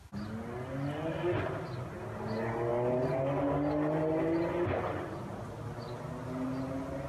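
A motor vehicle's engine running, starting abruptly; its pitch climbs slowly, then drops and holds steadier about five seconds in, as at a gear change. Two sharp clicks stand out, one about one and a half seconds in and one about five seconds in.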